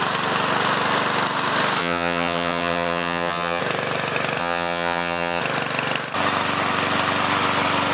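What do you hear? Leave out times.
The Chinese-made overhead-valve engine of a Cub Cadet walk-behind lawn mower.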